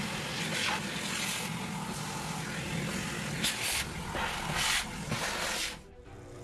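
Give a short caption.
Sherline mini lathe running with a 29/64-inch finishing drill cutting into the spinning part: a loud, steady, chattering drone.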